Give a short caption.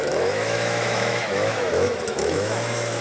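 Stihl handheld two-stroke leaf blower running, its engine note falling and rising several times as the throttle is eased and opened.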